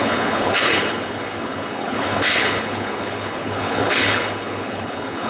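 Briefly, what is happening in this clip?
Workout timer app counting down.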